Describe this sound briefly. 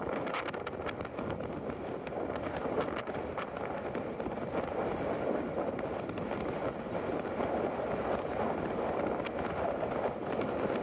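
Diesel site machinery running, with wind on the microphone. Early on, the steady engine note of a site dumper.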